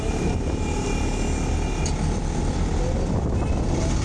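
Steady low rumble of a moving vehicle: engine and road noise heard from the vehicle carrying the camera, with street traffic around it.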